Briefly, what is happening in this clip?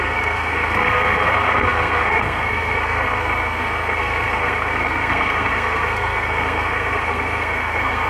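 President Lincoln II+ CB transceiver receiving on 27 MHz lower sideband.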